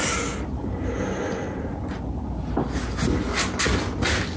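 A soft breath out through the nose, then several light clicks and knocks in the second half as the wooden bridge-clamping fixture on the acoustic guitar is handled and its thumb screws set.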